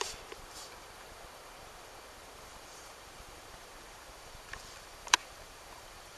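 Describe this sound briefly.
Burning fire log, mostly quiet with a faint steady hiss and a few light crackles.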